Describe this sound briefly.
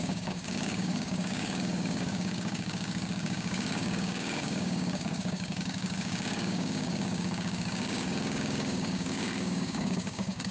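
Unrestored 1928 Indian motorcycle's V-twin engine running steadily at idle.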